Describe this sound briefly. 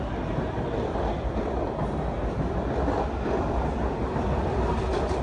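Washington Metro train running along the station platform.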